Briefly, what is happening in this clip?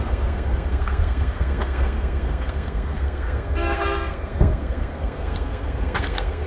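Steady low rumble of wind on the microphone with scattered clicks of camera handling.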